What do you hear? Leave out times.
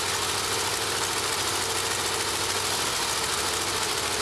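Radial aircraft engine running on a test stand with its propeller turning, a fast, steady firing beat.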